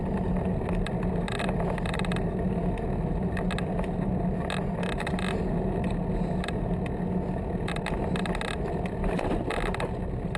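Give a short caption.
Bicycle riding along a paved path, heard from a camera mounted on the bike: steady rolling and wind noise.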